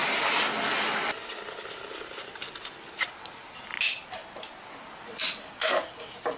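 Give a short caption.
Metal clinks and clatter of a blade change on a Bosch circular saw: arbor washers, nut and blade knocking against the saw's metal guard and base, in many short separate strikes.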